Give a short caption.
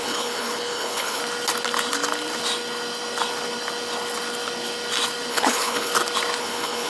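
Leather lace being pulled through the lace holes of a Wilson A2K baseball glove with a metal lacing needle: scattered sharp clicks and short rubbing, swishing pulls of leather on leather, over a faint steady hum.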